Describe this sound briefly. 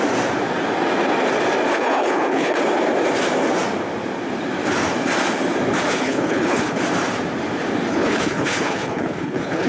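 Container freight train rolling past at speed: a steady rumble of wagon wheels on the rails.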